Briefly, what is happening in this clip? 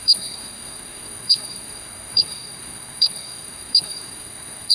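Columbian ground squirrel giving its alarm call.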